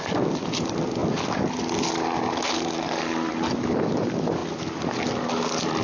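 Footsteps crunching irregularly over rough, hardened lava rock, over a steady low droning hum.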